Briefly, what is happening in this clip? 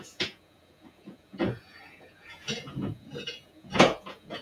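Hand screwdriver turning a screw with a washer through a TV stand bracket into the TV's back: irregular small metallic clicks and scrapes.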